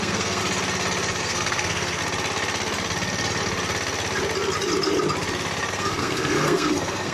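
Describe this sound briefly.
High-speed diesel engine of a pagong (turtle tiller) hand tractor running under test, its pitch rising and falling a few times as its speed changes.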